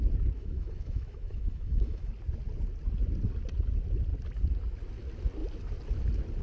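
Wind buffeting an action-camera microphone, a loud gusty low rumble. A few sharp clicks come near the end.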